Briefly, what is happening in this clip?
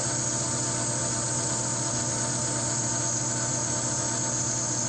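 Metal lathe running under cut, turning down a TH400 transmission output shaft: a steady motor hum with a high hiss from the cutting.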